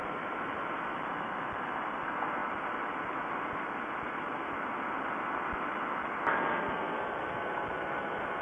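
Quicksilver ultralight's pusher engine running in flight, heard mostly as a steady rush of wind noise over the wing-mounted microphone. The sound shifts and grows louder about six and a half seconds in.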